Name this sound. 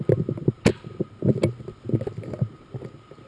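rifle handling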